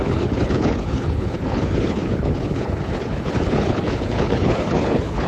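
Steady road and wind noise of a car driving at highway speed, with wind buffeting the microphone.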